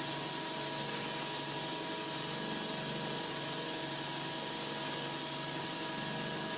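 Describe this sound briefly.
Thread rolling machine running steadily as its grooved dies roll a thread onto a steel bar: a constant machine hum with several steady whining tones.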